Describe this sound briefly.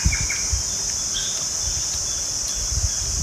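Outdoor ambience.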